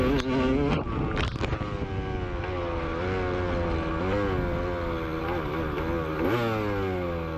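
Motocross motorcycle engines racing on the track, revving up and falling off again and again as the riders work through the gears.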